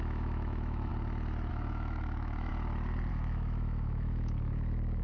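A 2006 MV Agusta F4 CC's 1078 cc inline-four idling steadily through its under-seat exhaust, loud and even with no revs.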